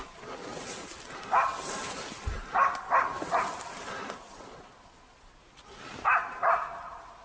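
Hunting laika barking in short bouts of one to three barks, about eight barks in all. The loudest pair comes about two-thirds of the way through.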